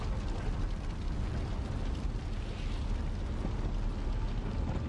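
A steady, deep rumble of a car on the move, heard from inside the cabin.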